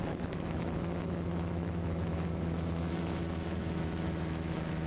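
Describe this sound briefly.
DJI Phantom 1 quadcopter's motors and propellers whirring in flight, heard from the drone itself.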